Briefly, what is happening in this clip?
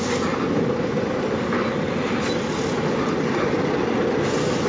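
A steady low mechanical drone that grows slowly louder, with a few sharp clinks as an aluminium stepladder is lifted up out of a manhole, and two short hisses later on.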